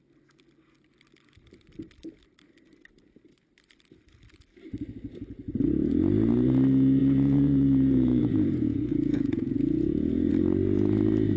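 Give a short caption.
Honda CRF150F dirt bike's single-cylinder four-stroke engine.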